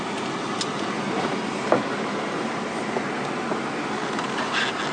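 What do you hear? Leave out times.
Steady fan-like running noise inside a car cabin.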